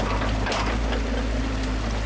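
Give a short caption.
Excavator engine idling steadily, with irregular snaps and clatters of sticks as branches are pulled by hand from a beaver dam in a stream.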